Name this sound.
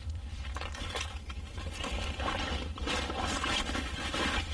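rustling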